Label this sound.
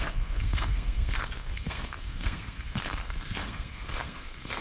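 footsteps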